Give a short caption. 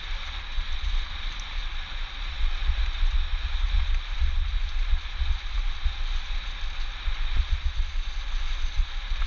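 Wind buffeting the microphone of a bike-mounted camera during a fast mountain-bike descent, a heavy rumble, over the steady rush of the tyres rolling on a gravel and leaf-covered dirt track.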